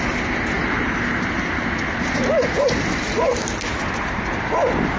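A dog giving short, high-pitched yips, each rising and falling in pitch, about six of them in small groups from about halfway through, over a steady background hiss.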